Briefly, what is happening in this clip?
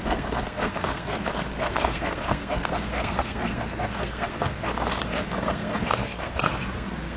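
Wire balloon whisk beating financier batter in a glass bowl as the brown butter is mixed in.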